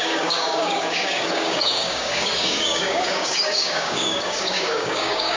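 A basketball being dribbled on a hard court floor, with players and spectators calling out, echoing in a large hall.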